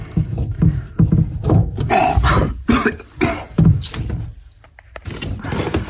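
A run of sharp clicks and knocks from hands working plastic waste fittings and a small valve under a kitchen sink.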